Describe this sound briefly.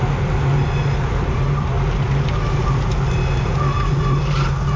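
Steady rush of wind and road noise from a camera moving along with a road-cycling peloton, with a constant low drone beneath it.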